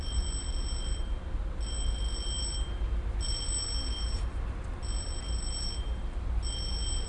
Näituse st. railway crossing, Tartu, Estonia